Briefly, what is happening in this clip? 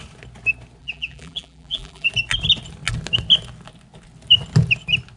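Three-week-old chicks peeping over and over in short chirps while their beaks peck at a ceramic bowl, with several sharp taps among the calls.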